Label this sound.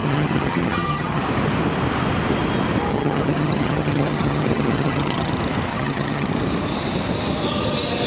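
traffic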